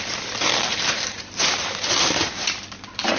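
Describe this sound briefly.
Plastic mailing bag crinkling and rustling in irregular bursts as it is slit open with a small hand-held cutter and pulled apart.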